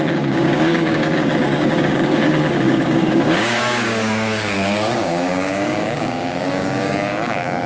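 Tuned 130cc underbone drag-racing motorcycles accelerating hard down the strip, engine pitch climbing and resetting as they shift up through the gears. This starts suddenly about three and a half seconds in, after a steady, dense sound.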